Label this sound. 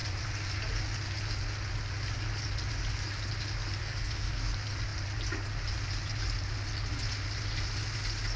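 deep frying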